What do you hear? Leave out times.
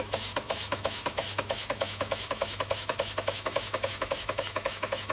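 Schoenner "Lipsia" toy live steam engine running at a steady speed: a rapid, even beat of exhaust puffs with steam hissing.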